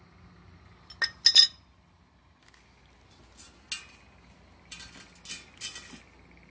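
Metal clanks and clinks of a pipe wrench worked on a propane tank's brass valve and set down on concrete: two loud, ringing clanks about a second in, then a click and a run of lighter taps later on.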